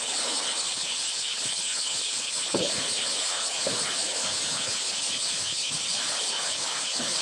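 A steady, high-pitched chorus of cicadas, with scattered knocks and bumps from a polar bear handling a plastic barrel against a concrete pool ledge. The loudest knock comes about two and a half seconds in, and another follows a second later.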